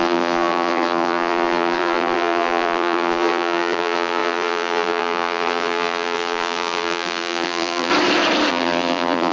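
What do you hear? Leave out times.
A pack of short-track pro race trucks with Chevrolet crate V8 engines running laps. The engine note rises and falls in slow swells as the pack circles the oval.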